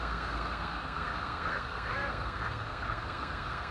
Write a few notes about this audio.
kleiner stadtteich mit enten und wasserfontäne im wind, morgens, soundmap nrw - social ambiences/ in & outdoor nearfield recordings